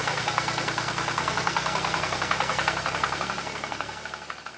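Tractor engine chugging at a rapid, even beat, fading away over the last second or so.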